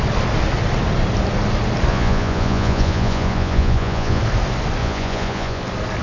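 Boat motors running on the water, with wind buffeting the microphone.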